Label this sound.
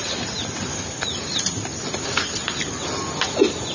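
rooster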